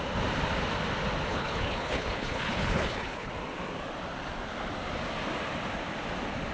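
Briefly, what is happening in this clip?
Surf breaking and washing onto a sandy beach, with wind rumbling on the microphone.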